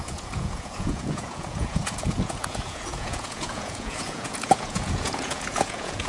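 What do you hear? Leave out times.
Hooves of a train of horses and horse-drawn wagons clip-clopping on a dirt track, a steady patter of hoofbeats drawing closer.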